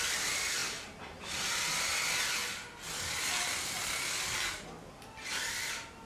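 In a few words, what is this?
DC motor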